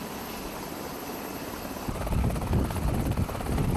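Navy MH-60R Seahawk twin-turboshaft helicopter running on the ground with its rotor turning. It comes in loud and low with an uneven pulsing about halfway through, after a quieter steady hiss.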